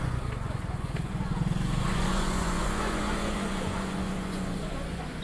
Ln., Minzu Rd., Tamsui Dist. - Traditional markets